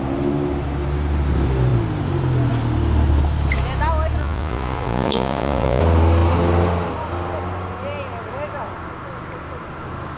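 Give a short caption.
A Volkswagen Jetta GLI's turbocharged four-cylinder engine accelerating hard.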